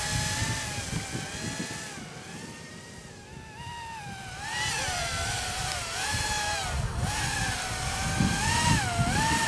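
EMAX Babyhawk micro 2S brushless quadcopter's motors and propellers whining in flight, the pitch repeatedly rising and falling with throttle changes. The whine fades for a couple of seconds early on and comes back louder around the middle.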